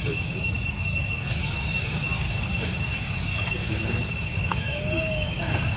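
Insects droning steadily at a high, even pitch over a low rumble, with a faint short call about five seconds in.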